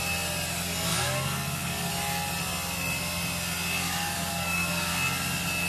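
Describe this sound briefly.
Power tool cutting through the roof panel of a Land Rover Discovery, a continuous cutting noise whose pitch wanders up and down without a break.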